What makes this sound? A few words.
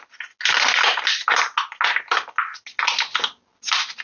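paper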